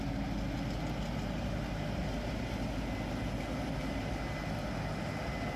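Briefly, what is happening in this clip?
Case IH 7230 combine harvester running under load while cutting and threshing wheat: a steady engine and machinery drone with a thin, steady high whine on top.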